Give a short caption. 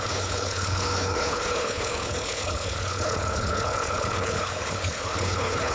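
Motors running on a sport-fishing boat.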